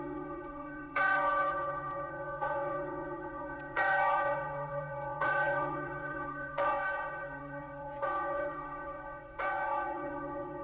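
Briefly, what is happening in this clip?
Church bells ringing.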